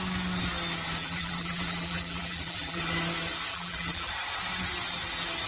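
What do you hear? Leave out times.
Electric angle grinder grinding weld seams flat on a car's steel floor pan.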